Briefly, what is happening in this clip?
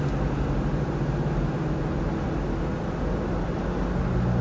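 Car driving: engine and road noise.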